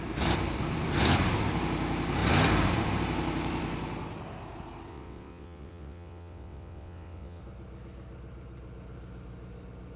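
GMC pickup truck's engine, its exhaust freshly redone, revved in three quick blips and then settling to a steady idle about four and a half seconds in.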